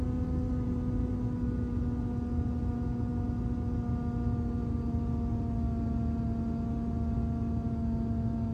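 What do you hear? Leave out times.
Boeing 757-200 cabin noise: a steady low rumble of engines and airflow, with an engine whine that gradually falls in pitch over the whole stretch as the engines wind down.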